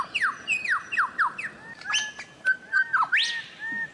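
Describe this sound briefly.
Bird-of-paradise calls in a dense, overlapping chorus: quick downward-slurred whistles and harsh squawks.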